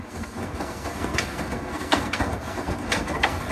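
Front-loading washing machine on a delicates cycle, its drum starting to turn: water sloshing and wet clothes tumbling, with a steady low rumble and occasional sharp knocks every second or so.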